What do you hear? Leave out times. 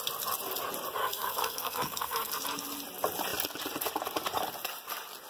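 Water spattering and dripping onto a wet tiled floor around a pit bull-type dog that is being doused with water, with the dog panting.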